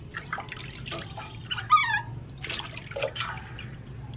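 Water splashing and dripping in a steel basin as a hand washes baby monkeys, with a short high warbling squeal from a baby monkey about two seconds in.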